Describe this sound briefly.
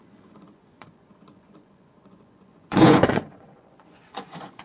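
Small Brinks brass padlocks and their keys being handled: keys working in the locks, shackles clicking, and keys and locks jangling and clacking together in scattered short bursts of clicks and rattles.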